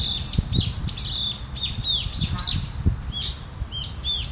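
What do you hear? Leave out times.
Small birds chirping and twittering in repeated bunches of short, high notes, over a steady low rumble.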